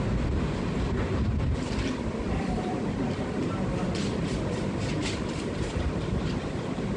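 Steady low rumble of classroom background noise, with a quick run of light clicks about halfway through as the laptop is worked, keyboard or mouse.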